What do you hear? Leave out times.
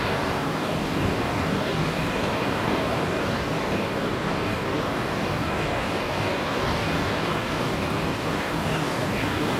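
Heavy industrial plant giving off a steady, even rushing noise, with a faint high whine and a low hum running through it.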